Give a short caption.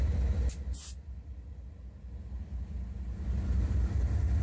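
Steady low rumble as a CN freight train approaches, its diesel locomotives running.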